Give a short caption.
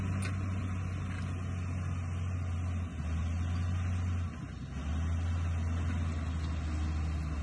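Bulldozer's heavy diesel engine running loud and steady, its low hum dipping briefly several times.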